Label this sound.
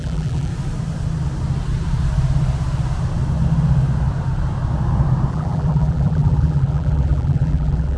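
road traffic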